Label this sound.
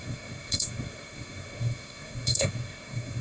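computer mouse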